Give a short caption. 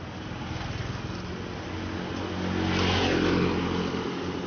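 Rain on a wet street with motor scooters passing on the wet road.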